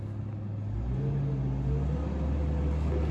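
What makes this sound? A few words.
wheel loader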